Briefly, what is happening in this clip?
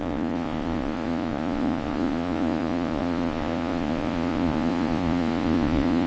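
Steady droning hum of a standing passenger train idling at a platform.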